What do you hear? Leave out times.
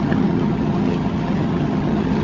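Craftsman LT2000 riding mower engine running steadily with the mowing blades engaged.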